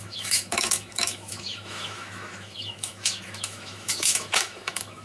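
Pruning secateurs snipping through the ends of willow rods on a wreath hoop: a run of sharp, irregular clicks and snaps, loudest about half a second in and again about four seconds in.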